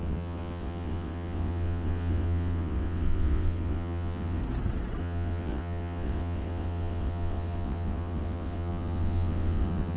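Steady low engine rumble of motor traffic, without letup.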